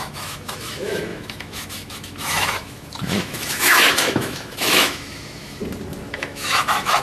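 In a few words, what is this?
table saw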